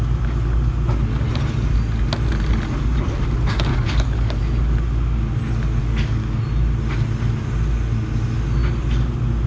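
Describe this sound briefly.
Excavator's diesel engine running steadily under work, with scattered short clanks and knocks as the boom and bucket move.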